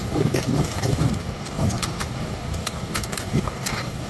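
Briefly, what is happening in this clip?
Kitchen handling noises over a steady low hum.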